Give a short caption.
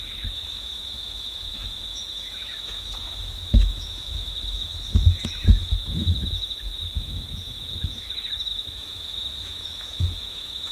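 Insects in the bush giving a steady, high-pitched, shimmering trill, with a few low thumps and a faint rumble over it.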